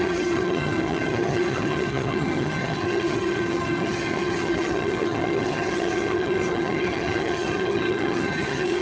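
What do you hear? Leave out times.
Freight train tank cars rolling past close by, their wheels clicking over the rail joints under a steady rolling rumble, with a steady tone held over the noise throughout.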